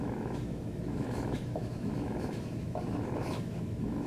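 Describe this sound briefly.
Electric breast pump running through its suction cycle: a steady hum with light clicks recurring throughout.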